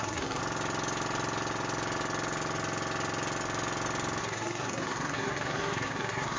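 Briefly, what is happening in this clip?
Outrigger boat's engine running steadily at an even speed, heard from on board.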